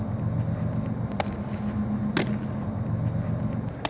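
Softballs smacking into a catcher's mitt as pitches are caught: sharp pops about a second apart, over a steady low hum.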